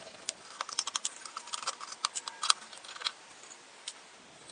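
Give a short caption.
Clicks, taps and scrapes of metal parts being handled and pried apart while an old electric clothes iron is dismantled by hand.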